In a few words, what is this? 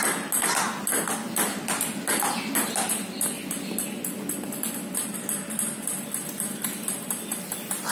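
table tennis ball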